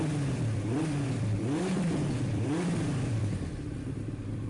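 1998 Yamaha R1's carburetted inline-four engine revved with several quick throttle blips, the revs rising and dropping back each time, then settling to a steady idle about three and a half seconds in. The revs come back down to idle, no longer hanging on as badly after the carburettor pilot screws were reset, though not perfectly.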